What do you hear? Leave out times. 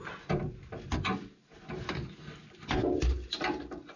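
Steel linkage parts clanking and knocking irregularly as a stay is fitted by hand.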